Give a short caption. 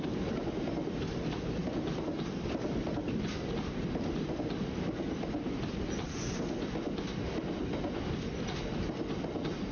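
Freight train of loaded-style JNA box wagons rolling steadily past with a continuous rumble and the clickety-clack of wheels over the rail joints.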